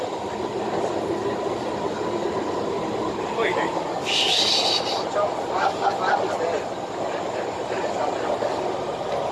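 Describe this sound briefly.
Cabin noise of a Kawasaki Heavy Industries C151 MRT train running between stations: a steady rumble from the wheels and running gear, with voices breaking in now and then.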